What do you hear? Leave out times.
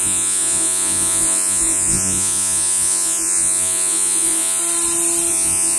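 Homemade electric grass cutter built on an angle grinder motor, running steadily with a hum and a high whine.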